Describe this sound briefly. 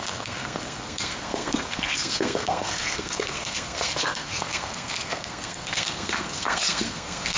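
Small dog tearing and chewing paper, a run of short crackles and clicks.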